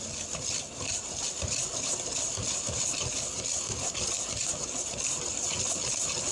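Hand whisk beating eggs and flour in a bowl: a fast, irregular run of clicks and taps as the wires strike the bowl.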